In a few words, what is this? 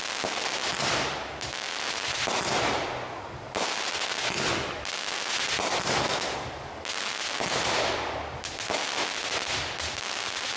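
fireworks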